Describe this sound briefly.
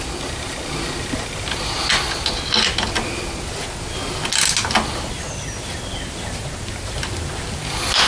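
Ratchet wrench clicking in several short bursts as bolts on a transfer case are tightened down, with light metal clinks of the socket on the bolt heads.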